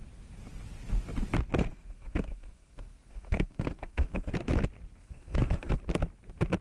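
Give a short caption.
Irregular, loud knocking and tapping close to the microphone, coming in uneven clusters.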